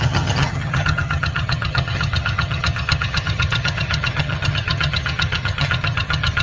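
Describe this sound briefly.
The single-cylinder diesel engine of a two-wheel hand tractor runs steadily under load with an even, rapid chugging firing beat while it ploughs the field.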